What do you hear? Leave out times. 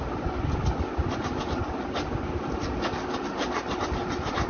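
Sandpaper scraping quick, uneven strokes across the metal switch contacts of an electric motor's end plate, cleaning rust off them, over a steady low rumble.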